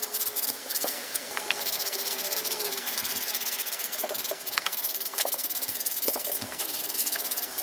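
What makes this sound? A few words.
spray can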